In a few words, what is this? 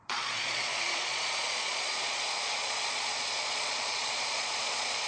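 circular saw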